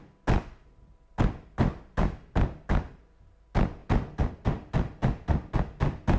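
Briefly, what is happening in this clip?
Metal cake pot holding sponge batter knocked repeatedly to settle the batter level.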